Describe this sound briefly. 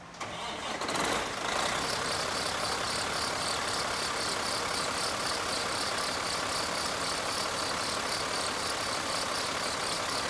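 Caterpillar C13 inline-six diesel truck engine starting up.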